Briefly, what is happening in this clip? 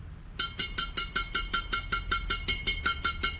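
Badminton racket strung with Kizuna Z63X string at 26 lb tension, its string bed struck repeatedly against the palm.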